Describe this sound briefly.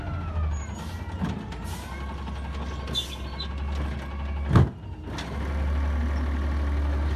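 Natural-gas Freightliner M2 garbage truck running with a steady low engine drone, its hydraulic whine rising and falling as the Amrep automated side-loader arm lifts, dumps and returns a cart. Several sharp bangs as the upended cart is shaken out and lids slam.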